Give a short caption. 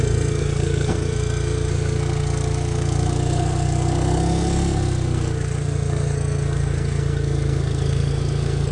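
Side-by-side utility vehicle's engine running steadily as it drives along a dirt track, with a broad rushing of wind and tyre noise.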